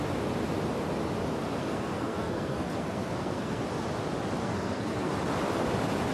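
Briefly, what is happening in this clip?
Storm surf.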